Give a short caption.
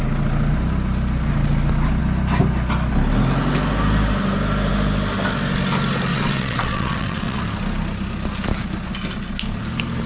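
An engine running steadily, its low hum stepping to a different pitch a few times.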